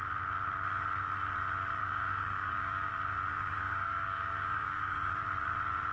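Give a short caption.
Paramotor engine and propeller running steadily at cruise power in flight, a loud, even drone with no change in pitch.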